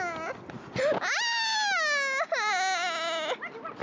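A girl's voice letting out long, high-pitched wailing cries: a short falling squeal at the start, then a long cry about a second in that sinks slowly in pitch, running straight into a second held cry with a wavering pitch that stops short near the end.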